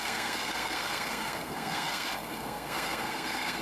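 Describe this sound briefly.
Handheld butane jet torch burning with a loud, steady hiss as it heats the nail of a glass dab rig.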